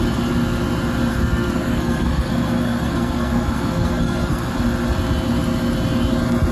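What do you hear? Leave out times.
2001 York 2-ton air conditioner running steadily: a constant machine hum with a pitched drone over a fluttering low rumble.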